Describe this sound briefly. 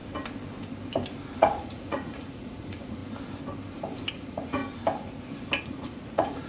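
Melted fat-tail lamb fat sizzling in a frying pan, with irregular clicks and scrapes of a wooden spoon fishing the cracklings out of the hot fat.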